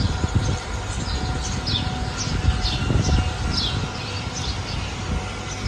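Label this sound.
bird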